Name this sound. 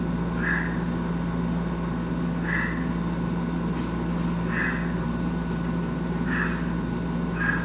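animal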